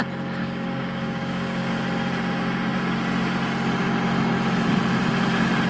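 Cherry picker (articulated boom lift) power unit running steadily as it works the raised basket, a low mechanical hum that grows a little louder.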